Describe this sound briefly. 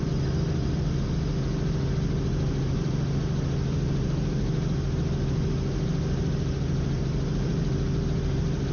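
Helicopter in flight: the steady, loud drone of its engine and rotors, with a constant low hum.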